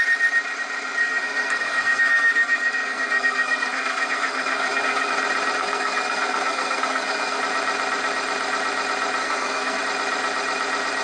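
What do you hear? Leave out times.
Electric motor of an oil-film strength test machine running, spinning its roller against a loaded steel test sample in engine oil, giving a steady mechanical hum with a whine.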